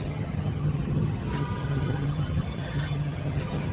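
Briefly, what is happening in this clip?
Road traffic rumbling steadily.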